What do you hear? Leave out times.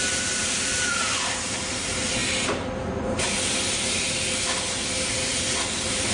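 Two long hissing sprays under the car.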